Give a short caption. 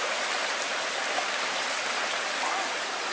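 Fast, shallow rocky stream rushing over stones and small cascades, a steady sound of running water.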